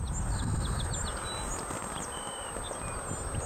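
Open-air rural ambience: a low, uneven rumble of wind on the microphone with small birds chirping in short high notes, a quick run of them in the first second and a half and scattered ones after.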